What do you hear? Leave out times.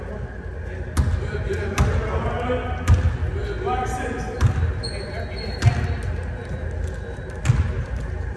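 A basketball bouncing on a hardwood gym floor, about six irregular bounces with deep thuds, ringing in a large gym, over players' chatter.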